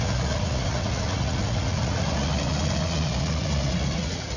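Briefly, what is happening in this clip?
Supercharged V8 of a 1970 Chevrolet Camaro Z28 pro street car idling steadily.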